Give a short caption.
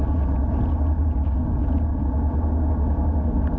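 Steady low rumble of wind buffeting a GoPro Hero 5 Session's microphone, with tyre and road noise, while a road bike is ridden at speed.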